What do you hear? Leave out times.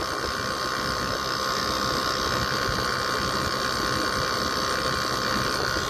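Panasonic inverter air conditioner's compressor running steadily during a compression test, pumping the pressure up: an even hum with a steady high whine.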